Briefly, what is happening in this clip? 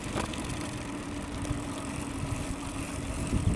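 Steady wind and road noise from riding a bicycle with the microphone exposed, with a low engine hum of nearby traffic under it.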